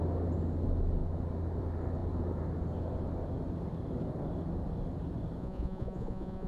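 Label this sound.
engine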